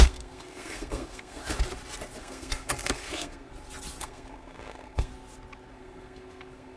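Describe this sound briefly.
Empty cardboard box being handled and moved on a tabletop: a few knocks and scrapes.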